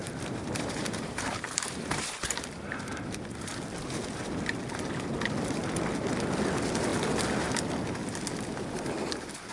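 Bike tyres rolling over a dirt trail thick with dry leaves, a steady rushing crunch with frequent sharp clicks and rattles from the bike. The noise eases near the end as the bike slows.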